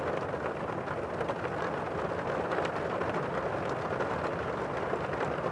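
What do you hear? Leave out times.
Steady rain falling on leafy plants.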